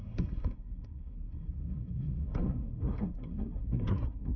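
Pickup truck driving slowly, heard from inside the cab: a low steady rumble with many irregular knocks and rattles as it bumps over uneven, storm-littered ground.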